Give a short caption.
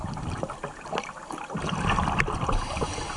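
Scuba regulator breathing heard underwater through the camera housing.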